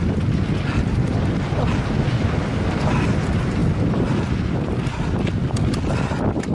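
Wind rumbling steadily on the microphone of a camera carried on a moving mountain bike, with scattered clicks and rattles, dipping briefly near the end.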